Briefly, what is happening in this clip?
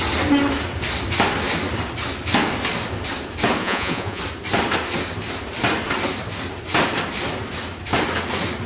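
Forging hammer blows on a red-hot steel bar.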